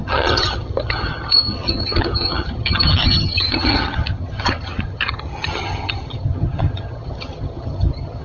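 Metal climbing gear, carabiners and cams on a harness, clinking and jangling in irregular bursts as a climber moves up a granite crack and places protection, with scrapes and rustles in between.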